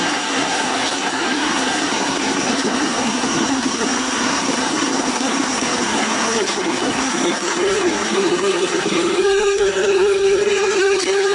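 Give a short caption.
Metal lathe running and cutting steel on a heavy truck kingpin: a steady machining noise with a held tone from the cut.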